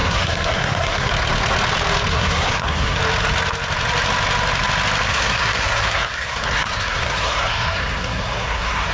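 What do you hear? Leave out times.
DVSŠ-16 tractor's two-cylinder air-cooled diesel running steadily under way.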